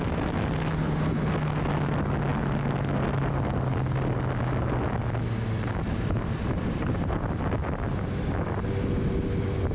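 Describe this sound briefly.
Kawasaki Ninja ZX-10R's inline-four engine running at road speed under heavy wind noise on the microphone.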